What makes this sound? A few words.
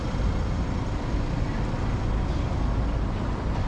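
road traffic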